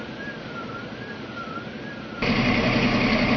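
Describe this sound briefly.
Floodwater rushing through a street, an even hiss.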